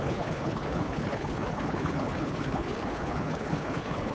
七腳川溪, Ji'an Township - The sound of water streams
The sound of water streams, The weather is very hot
Zoom H2n MS+ XY
Ji-an Township, 慶豐十一街294巷16號